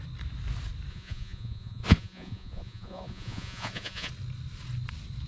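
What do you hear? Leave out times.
Hands rustling through grass and weeds while pulling up plants.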